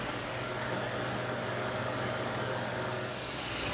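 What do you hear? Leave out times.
Cryogenic deflashing machine running through its cycle: a steady hum with a high hiss over it, changing in stages.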